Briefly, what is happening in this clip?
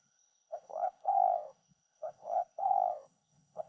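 Spotted dove cooing over and over, in phrases of several short coo notes with brief pauses between phrases.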